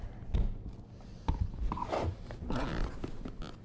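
Dry sphagnum peat moss being scooped into a clear plastic tote with a plastic scoop: a sharp knock about half a second in, a lighter knock a second later, then dry rustling and scraping.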